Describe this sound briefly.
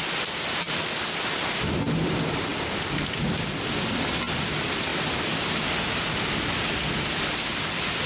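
Heavy wind-driven rain from a thunderstorm pouring down on a lake, a steady loud hiss.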